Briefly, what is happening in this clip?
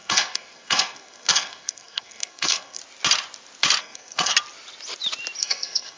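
Hand hammer forging hot metal.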